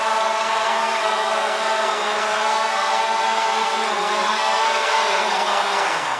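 DJI Mavic Air 2 quadcopter hovering on its stock propellers: a steady whine of motors and props with several pitches together, a bit noisy. Near the end the pitch falls and the sound drops off as the drone descends to land.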